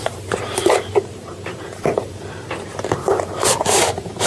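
Cardboard retail box being worked open by hand, its outer sleeve sliding off the inner box: a scatter of short scrapes, rustles and light clicks and knocks, several of them sharp.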